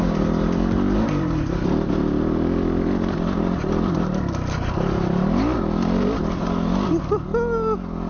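Motorcycle engine running while riding, its pitch dipping and climbing again with throttle changes, with a brief rising-and-falling tone about seven and a half seconds in.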